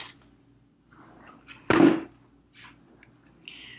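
Big Shot die-cutting plates set down on the work table: one sharp, loud clack about halfway through, with a few light clicks of handling before it and a short rustle near the end.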